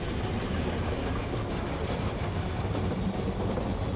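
Narrow-gauge steam train of the Rasender Roland line passing close by: the locomotive and then its carriages rolling past with a steady rumble and clickety-clack of wheels over the rail joints.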